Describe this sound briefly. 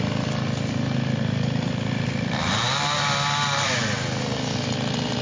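A small two-stroke New West chainsaw cutting sengon logs. It idles between cuts and revs up several times as it goes through the wood.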